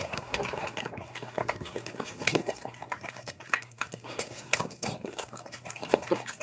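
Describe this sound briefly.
A dog eating soft pulled pork and mashed squash and potatoes from a bowl.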